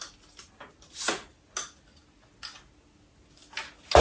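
Scattered light clicks and knocks from an aluminium-alloy tripod stand being handled, with a slightly louder knock about a second in. Near the end comes one loud, sudden thump.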